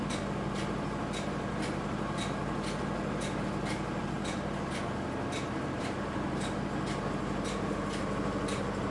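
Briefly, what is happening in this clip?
A motor-driven sugarcane crushing mill (trapiche) running steadily under load as cane is fed through its geared iron rollers: a loud, constant mechanical drone with a fast, regular clicking from the gearing.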